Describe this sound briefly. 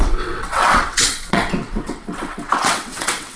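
Plastic wrap and foil trading-card packs crinkling and rustling as a card box is opened by hand and the packs are taken out, with sharp clicks and taps as they are handled and set down.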